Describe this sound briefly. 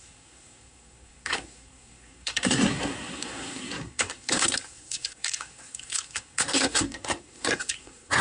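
A faint steady hum that ends in a click.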